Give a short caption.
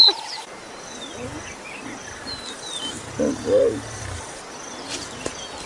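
Spotted hyenas calling as they squabble over a carcass.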